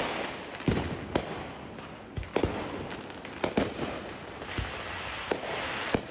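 Aerial fireworks going off: about ten sharp bangs at irregular spacing, some in quick pairs, over a steady hiss between them.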